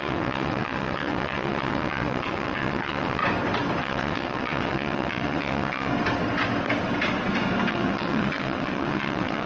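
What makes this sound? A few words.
dog footsteps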